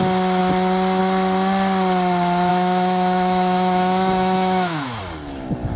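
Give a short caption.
Kawashima two-stroke gasoline chainsaw cutting into a tree stump.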